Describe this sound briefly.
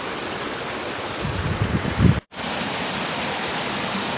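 Shallow rocky stream rushing steadily.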